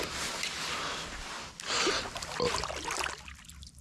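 Water swishing and lapping around a kayak on a moving river, coming and going unevenly, with one louder, sharper sound about two and a half seconds in.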